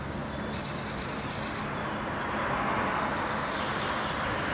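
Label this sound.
songbird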